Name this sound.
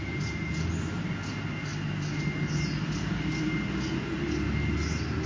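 traffic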